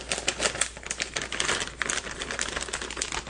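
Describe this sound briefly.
Plastic bag of shredded cheese crinkling close to the microphone as it is handled and shaken over a plate of fries.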